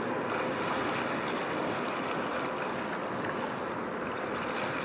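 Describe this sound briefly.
Rhine river water washing and lapping, with wind on the microphone.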